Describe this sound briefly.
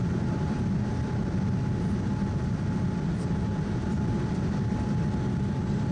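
Steady cabin rumble of a Boeing 787-9 in flight, heard from a window seat: Rolls-Royce Trent 1000 engine noise and airflow over the fuselage.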